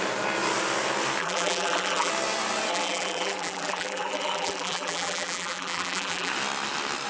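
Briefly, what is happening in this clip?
Several racing go-kart engines running together as the pack laps the oval, their pitch rising and falling as karts accelerate and pass, over a constant hiss.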